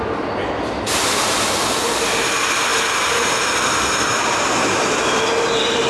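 New York City subway train pulling out of a station, heard from inside the car: a sudden sharp hiss of air about half a second in, typical of the brakes releasing, then the louder rumble and whir of the motors and wheels as the train gets moving, over a steady hum.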